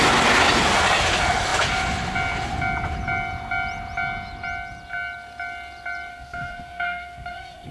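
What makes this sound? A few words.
train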